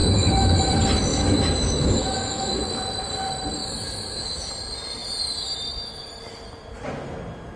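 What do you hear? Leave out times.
A Glasgow Subway train pulls into the platform and brakes to a stop.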